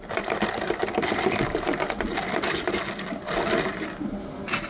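A rapid, irregular run of small clicks and taps from hard objects being handled, thinning out after about three seconds, with a few short scraping noises and one last click near the end.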